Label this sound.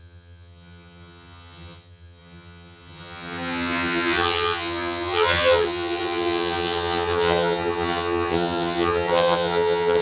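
quadcopter motors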